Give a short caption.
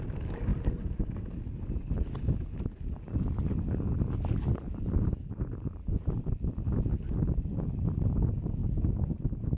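A mountain bike ridden over a rough, muddy trail: tyre rumble and the bike rattling over bumps, with wind buffeting the on-board camera's microphone.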